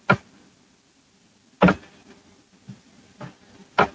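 Clicking at a computer while setting up screen sharing: three sharp clicks about a second and a half apart, with two fainter ones between the last two, over an otherwise quiet room.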